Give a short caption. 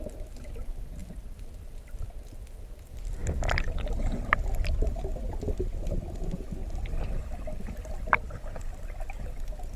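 Water sloshing, gurgling and bubbling around an underwater camera, with a low rumble and scattered clicks and knocks as the diver moves.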